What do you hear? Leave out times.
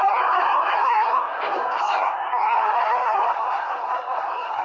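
A crowd of many people laughing together.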